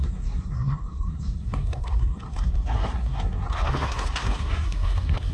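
A dog wading in a shallow pond, water sloshing and trickling around its legs, busiest about four seconds in, over a steady low rumble.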